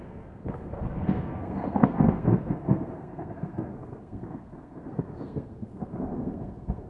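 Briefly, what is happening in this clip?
A long peal of thunder.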